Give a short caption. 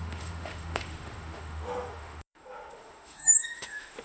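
A steady low rumble.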